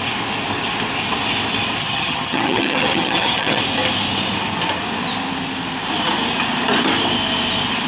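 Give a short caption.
SANY crawler excavator's diesel engine running steadily under load while it digs and shifts earth and rocks, with several sharp clanks and thuds from the bucket and stones.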